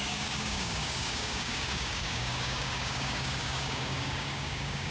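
Traffic on a rain-wet road. A car engine's hum drops in pitch about a second in, then holds steady, over a continuous hiss of tyres on the wet road.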